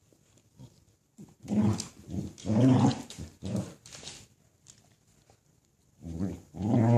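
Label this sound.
dog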